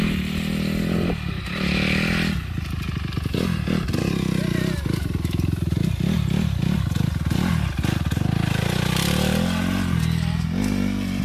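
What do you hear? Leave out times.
Honda CRF250R motocross bike's single-cylinder four-stroke engine being ridden hard, revving up and falling back again and again as the rider opens and closes the throttle.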